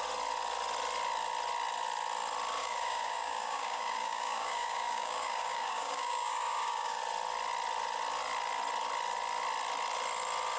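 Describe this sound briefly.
Milling machine taking a quarter-inch-deep cut in brass: the spindle and cutter make a steady pitched whine.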